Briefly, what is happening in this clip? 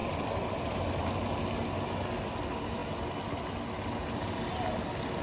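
Sausage, tomato and egg sauce sizzling and simmering steadily in a frying pan.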